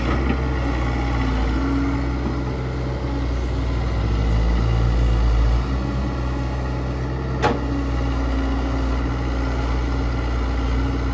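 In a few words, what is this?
excavator engine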